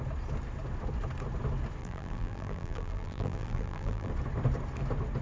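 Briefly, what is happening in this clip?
Car cabin noise while driving on a rough dirt road: a steady low rumble of engine and tyres, with uneven swells and scattered light rattles and knocks as the car bumps along.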